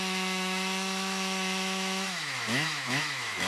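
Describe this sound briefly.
Large older two-stroke chainsaw with a long milling bar being pull-started after sitting unused for a long while.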